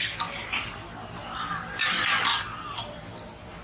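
Metal slotted spoon scraping and knocking against an iron kadai while donuts are turned in hot oil: a scatter of short scrapes and clinks, busiest about two seconds in.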